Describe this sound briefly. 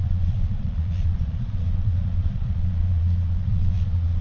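Steady low engine rumble from the docked Fast Cat catamaran ferry's machinery.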